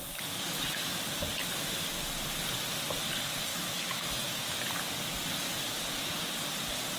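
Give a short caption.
Sweet potato balls deep-frying in hot oil: a steady bubbling sizzle, with occasional light taps as a silicone spatula stirs them.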